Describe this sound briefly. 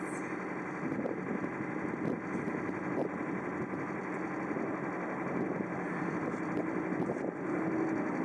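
Steady wind blowing across the microphone, with a vehicle engine running underneath.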